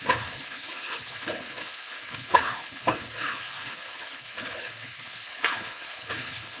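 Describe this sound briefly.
Chopped bottle gourd sizzling as it fries in a pressure cooker, stirred with a metal ladle that clicks and scrapes against the pot now and then.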